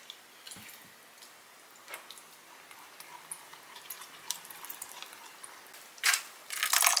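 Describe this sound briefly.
A spoon stirring thick gochujang sauce in a glass measuring cup.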